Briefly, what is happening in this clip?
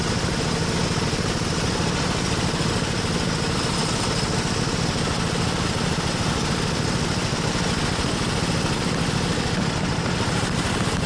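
Go-kart engine running steadily.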